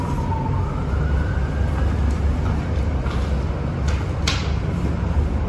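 Steady low rumble of outdoor background noise, with a faint wavering whine like a distant siren early on and a couple of light clicks about four seconds in.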